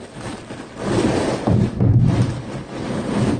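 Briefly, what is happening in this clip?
A plastic bag crinkling and foam packing peanuts rustling and spilling as a heavy silicone mermaid tail in its bag is pulled out of a cardboard box. It comes in uneven bursts with short pauses, with a few dull thumps in the later part as the tail is handled on a table.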